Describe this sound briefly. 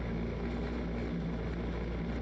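Dirt-track race car's engine idling steadily, heard loud from inside the cockpit, with no revving.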